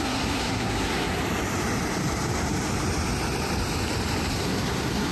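Waterfall rushing, a very noisy, steady, even wash of water sound that holds at one level throughout.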